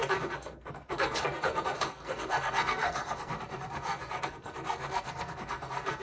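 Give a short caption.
Jeweler's hand file rasping along the rough cast edge of a sterling silver ring braced on a wooden bench pin, in quick repeated strokes. The filing smooths the edge left rough where the casting protrusions were cut off.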